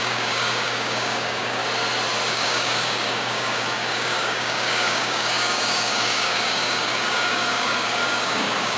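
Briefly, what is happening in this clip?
Electric hydraulic power unit of a scissor lift running as the platform is raised.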